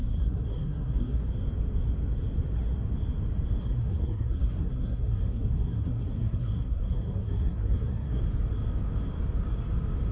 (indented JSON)
{
  "title": "中科西區水塔, Xitun Dist., Taichung City - Subtle whine",
  "date": "2017-10-09 19:27:00",
  "description": "Subtle whine, Traffic sound, Binaural recordings, Sony PCM D100+ Soundman OKM II",
  "latitude": "24.20",
  "longitude": "120.60",
  "altitude": "243",
  "timezone": "Asia/Taipei"
}